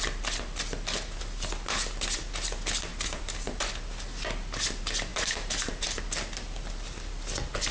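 Hands shuffling a deck of oracle cards: a continuous run of soft card flicks and riffles, several a second.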